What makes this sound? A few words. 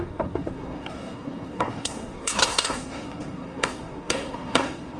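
hammer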